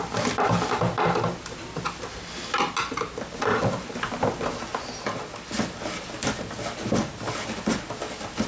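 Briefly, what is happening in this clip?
Irregular clinks and knocks of metal tools and parts being handled on a workbench.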